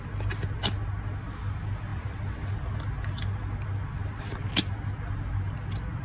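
Match Attax trading cards handled and flipped through in the hands: faint sliding and light ticks of card on card, with two sharper clicks, about half a second in and about four and a half seconds in, over a low steady hum.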